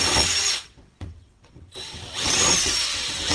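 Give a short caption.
Handheld power drill boring a starter hole through an OSB countertop, its motor whining steadily.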